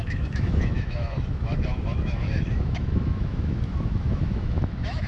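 Wind noise from the airflow of a paraglider in flight, rushing and buffeting steadily over the microphone, with snatches of voices heard through it.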